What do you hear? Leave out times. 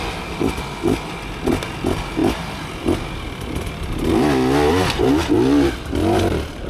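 Off-road enduro motorcycle engine revving in repeated short bursts.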